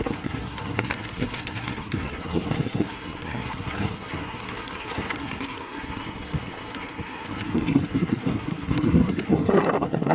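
Wind buffeting the microphone while moving along a stony dirt track, with scattered crunches and knocks from the rough ground and handling. The buffeting grows louder and gustier near the end.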